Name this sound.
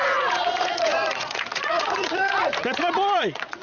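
crowd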